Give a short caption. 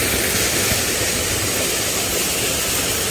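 Rushing water of a mountain stream, with a strong gush of water pouring over rocks into a pool.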